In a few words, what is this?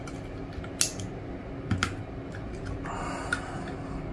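phone parts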